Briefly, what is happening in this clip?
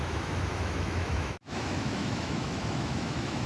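The Beas River in full flood: a muddy torrent rushing steadily and loudly.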